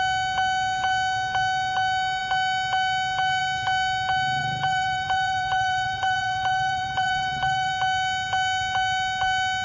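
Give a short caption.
Railway level-crossing warning bell ringing in a rapid, even repeat of one pitched tone, with road vehicle engines running underneath.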